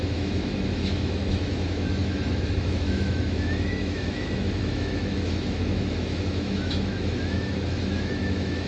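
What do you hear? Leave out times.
Wall-mounted air-conditioning units running with a steady electrical hum and fan noise.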